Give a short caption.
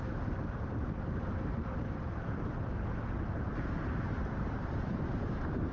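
Steady low rumble of a car driving.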